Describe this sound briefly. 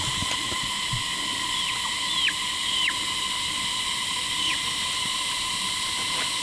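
A chick chirping.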